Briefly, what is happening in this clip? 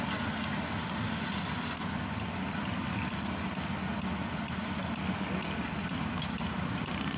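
Diesel engine of heavy construction machinery running steadily.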